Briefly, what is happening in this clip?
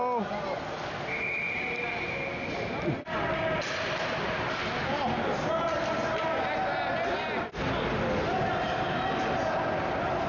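Ice hockey rink sound during youth play: spectators shouting and cheering, with the knocks and slams of pucks, sticks and players against the boards.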